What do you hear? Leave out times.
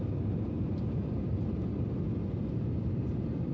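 Airbus A320 cabin noise during the climb after takeoff, heard through the cabin by a window seat: a steady, loud, low roar of the jet engines and the airflow.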